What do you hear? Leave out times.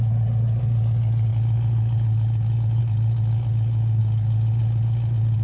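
1965 Ford Mustang fastback restomod's engine idling steadily, still warming up after a cold start.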